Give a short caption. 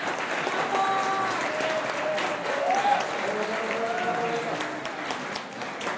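Audience applauding steadily after a violin and piano performance ends.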